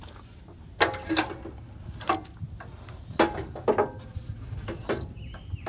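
Hand tools and metal parts clinking and knocking while tractor hydraulic parts are fitted and threaded by hand: about six sharp taps, each with a short metallic ring, spread irregularly, with a louder knock at the very end.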